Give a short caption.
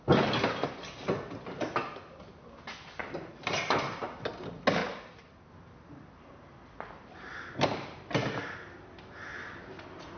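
Irregular loud metal clanks and knocks as a 2007 Mazda 6's engine subframe is worked loose for lowering.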